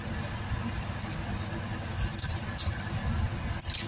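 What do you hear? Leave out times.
Small plastic seasoning sachets from instant fried noodles crinkling as they are torn open and squeezed out: scattered crisp rustles and clicks.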